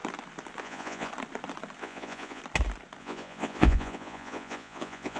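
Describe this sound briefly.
Steady hiss of heavy rain, with about seven sharp, irregular wooden knocks as small wet sticks are chopped into finer pieces for a fire.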